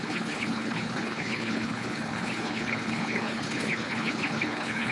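Chickens peeping and clucking: scattered short high chirps, several a second at times, over a faint steady hum.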